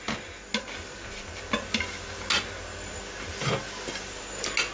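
A knife tapping and scraping on ceramic plates as a slice of meringue pavlova is cut free and lifted onto a second plate, with the crisp meringue crust crunching. There are a handful of separate sharp clinks, the loudest about two and a half seconds in.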